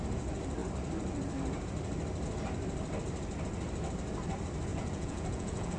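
Steady low rumble of an escalator running down into an underground MTR station, with the station's echoing ambience.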